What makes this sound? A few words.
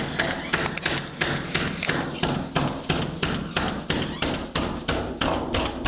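fist pounding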